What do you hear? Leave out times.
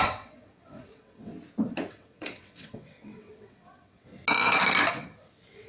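Steel bowl and spatula clinking and scraping as the bowl of churned butter is handled and tipped to drain off the buttermilk. There are a few light knocks.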